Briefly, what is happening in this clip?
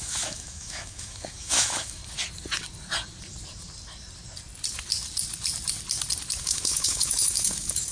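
Shiba Inu moving about on a dirt trail.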